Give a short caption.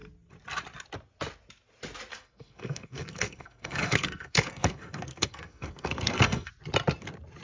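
Wooden toy train track pieces knocking and clattering together as they are handled.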